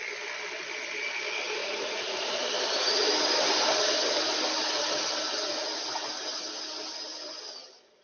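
Electric hand mixer running, its beaters beating cake batter in a glass bowl. The motor whine gets louder and higher about two and a half seconds in, and the mixer switches off about seven and a half seconds in.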